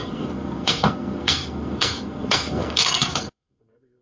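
A series of sharp knocks, about two a second with a quick cluster near the end, as the stuck .50 BMG cartridge case is hammered out of the chamber of a Barrett M82A1's split barrel.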